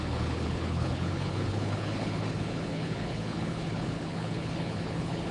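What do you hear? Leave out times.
Aircraft engine and airflow droning steadily inside the cabin on final approach to landing.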